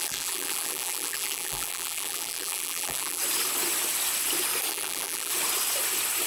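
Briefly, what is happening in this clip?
Stream water running steadily.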